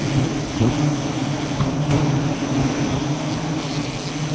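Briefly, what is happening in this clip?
Steady, dense hum of a swarm of giant honeybees (Apis dorsata) flying around their comb as it is cut open.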